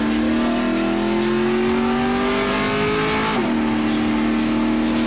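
Truck's engine accelerating hard, heard from inside the cab: its pitch climbs steadily, drops sharply about three and a half seconds in as it shifts up a gear, then holds steady.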